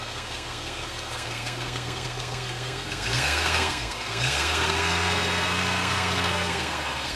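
1962 Ford Fairlane's engine idling, revved up and down about halfway through, then held at a faster, louder run for a few seconds before dropping back near the end.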